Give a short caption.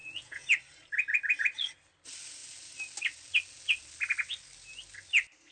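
Small birds chirping: short high calls and quick runs of three or four notes, repeating again and again.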